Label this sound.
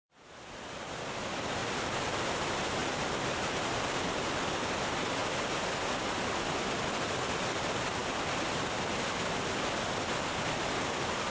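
siren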